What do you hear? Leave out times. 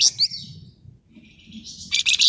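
A caged flamboyan songbird singing in bursts.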